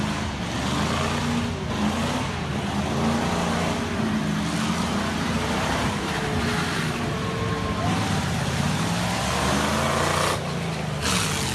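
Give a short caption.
Heavy off-road trucks' engines revving hard in deep mud, the pitch rising and falling again and again as the drivers work the throttle.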